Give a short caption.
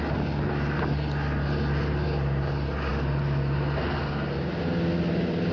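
Vehicle engine droning steadily, with road and wind noise, from inside a moving vehicle.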